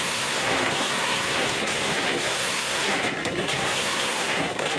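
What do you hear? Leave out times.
Firecrackers going off in a long, loud, dense crackle of rapid bangs that runs on with only a few brief dips.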